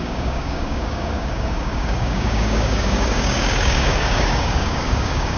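Road and traffic noise heard from a moving bicycle on a wet street: a steady low rumble with a hiss that swells about two and a half seconds in.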